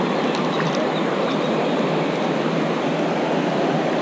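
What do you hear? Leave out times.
Steady rush of river water.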